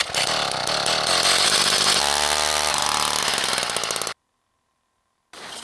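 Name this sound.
ice auger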